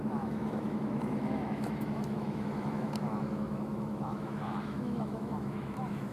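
Steady droning of a paramotor's propeller engine flying overhead, holding an even pitch.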